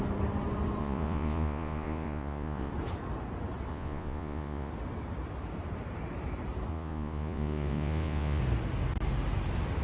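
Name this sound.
streetcar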